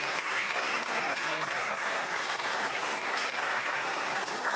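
Hall audience applauding with dense, steady clapping.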